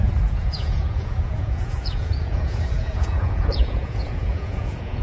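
Birds chirping, with single short falling chirps every second or two, over a steady low rumble. There is one soft thump about three and a half seconds in.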